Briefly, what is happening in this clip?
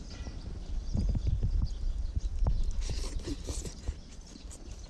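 Close-up eating sounds of a man eating rice and chicken curry by hand: wet chewing, lip smacks and scattered mouth clicks.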